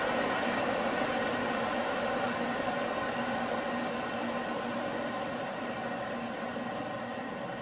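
Compressed air hissing out of the WARDJet M-2540 waterjet tank's ballast through its opened vent, a steady hiss that slowly fades. Releasing this air lets the water level in the cutting tank drop back down.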